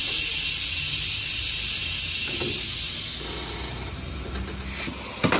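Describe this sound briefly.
Compressed air hissing at a tire-changing machine.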